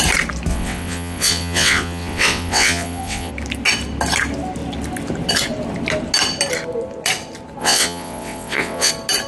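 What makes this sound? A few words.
spoon and bowl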